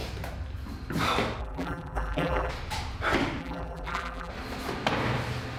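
Footsteps on concrete stairs, a heavy step roughly every second, over a low steady hum.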